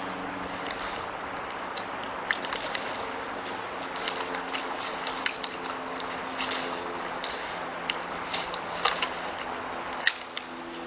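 Antlers of sparring white-tailed bucks clicking and clacking together in short, irregular knocks, over a steady low hum and hiss.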